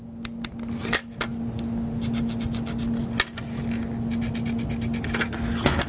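A marker scratching out a line on a bowling ball's surface along the edge of a plastic layout template, with sharp clicks and taps as the template is handled and lifted off near the end. A steady low hum runs underneath.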